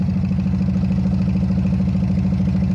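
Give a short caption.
Small single-cylinder diesel engine running steadily with a fast, even chugging, its pitch shifting a little now and then.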